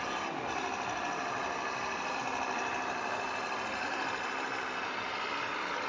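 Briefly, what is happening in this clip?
Steady truck engine sound from the small speakers of radio-controlled model fire trucks, thin and without deep bass, mixed with the constant din of an exhibition hall.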